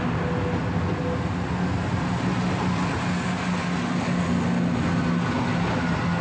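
Two coupled West Midlands Railway Class 170 Turbostar diesel multiple units pulling out and passing close, their underfloor diesel engines running under power with a steady low drone. A high hiss swells around the middle as the cars go by.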